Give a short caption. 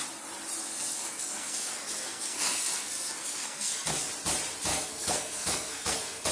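Trumpf Trumatic 500 CNC punching press working sheet metal.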